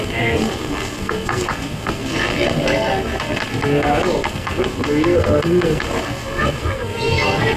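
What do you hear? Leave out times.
Indistinct chatter and calls of children's and adults' voices.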